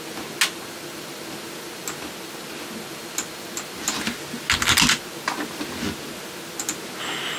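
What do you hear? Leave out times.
Scattered clicks of a computer mouse and keyboard.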